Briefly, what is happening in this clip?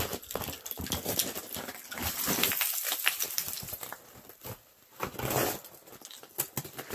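A person scrambling down between rocks.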